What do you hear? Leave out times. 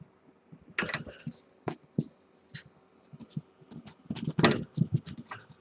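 Kittens' paws thumping and scratching as they wrestle, pounce and climb on a sisal-rope cat tree and towels: scattered soft thumps and scrapes.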